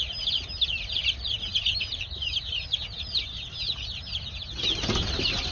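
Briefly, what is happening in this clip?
A brood of chicks peeping: a dense chorus of high, overlapping peeps, each falling in pitch.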